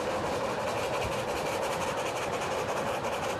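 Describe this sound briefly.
15-inch-gauge park railway steam locomotive running along the track, heard from the car right behind it: a steady rush of exhaust, running gear and wheels on the rails.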